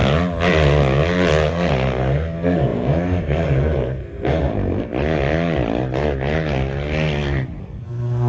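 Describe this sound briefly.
Off-road vehicle engine revving hard, its pitch swinging up and down again and again.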